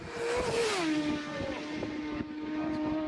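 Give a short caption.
Racing motorcycles at full speed on a road course.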